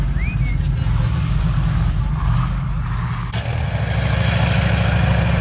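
Engines of military off-road vehicles running on a mud track, a steady low rumble. About halfway through the sound changes abruptly to a louder, hissier rush.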